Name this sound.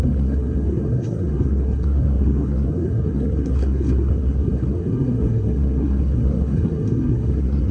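jet engine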